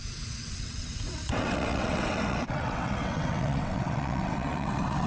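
Portable camping gas stove being lit. Gas hisses on, an igniter clicks about a second in, and the burner catches and burns with a steady, fuller rushing sound.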